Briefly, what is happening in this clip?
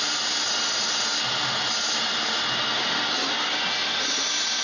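CNC lathe running through a machining cycle on eccentric parts: a steady whine of spindles and tooling over a high cutting hiss.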